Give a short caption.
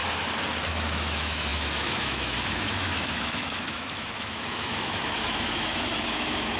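Cars driving past on a city street: steady tyre and engine noise.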